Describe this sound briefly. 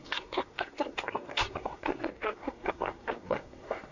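Close-miked chewing of malatang: wet, smacking mouth clicks in quick succession as noodles, greens and meatballs are eaten.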